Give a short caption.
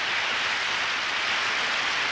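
Studio audience applauding steadily after a comedy punchline.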